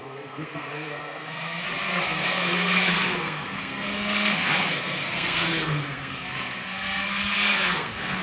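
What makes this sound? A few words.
kart engine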